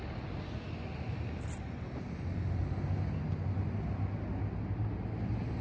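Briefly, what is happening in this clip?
A car driving: steady engine and road noise from the moving vehicle.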